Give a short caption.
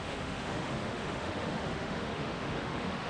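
White water of a river rapids ride rushing and churning through its channel, a steady loud rushing.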